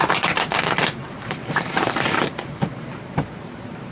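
A tarot deck being shuffled by hand: a rapid run of card flicks in the first second, a softer rustling shuffle around two seconds in, then a couple of light taps.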